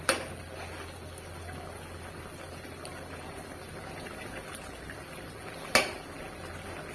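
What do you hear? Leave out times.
Pork, pea and potato curry bubbling as it simmers in a wok.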